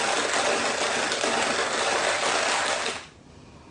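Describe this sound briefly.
Hand-cranked coffee mill grinding medium-roast coffee beans at a coarse setting.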